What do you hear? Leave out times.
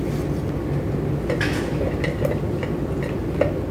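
A cat eating from a stainless steel bowl: irregular light clicks and clinks of food and teeth against the metal, about eight in all, over a steady low hum.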